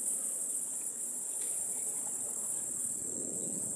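Steady, high-pitched insect chorus, a continuous shrill drone that does not change.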